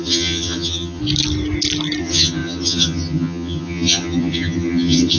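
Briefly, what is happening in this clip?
Eating fried noodles: irregular small clicks and smacks of chewing, with a metal spoon and fork scraping and tapping a plate, over a steady low hum.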